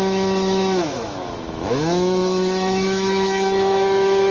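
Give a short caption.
Radio-controlled model airplane's engine running at a high, steady pitch in flight.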